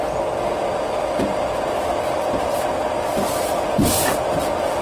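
Cooling fan of an Otoheroes MF-2B 12V/24V battery charger running steadily with a faint whine while it charges a car battery at about 10 amps. A single short knock comes about four seconds in.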